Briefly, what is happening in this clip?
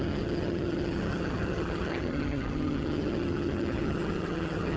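Backhoe loader's diesel engine running close by, its pitch rising and falling again and again as the digging arm works, with three sharp knocks spread through.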